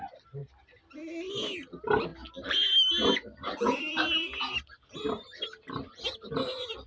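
Piglet squealing in a series of short cries while held and dosed with medicine from a syringe pushed into its mouth.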